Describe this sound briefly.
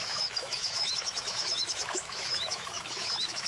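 Heavy rain pouring and splashing.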